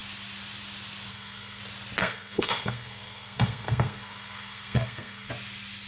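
Cola fizzing in a sink around a pewter teapot, a steady hiss, with several sharp knocks and clicks from about two seconds in.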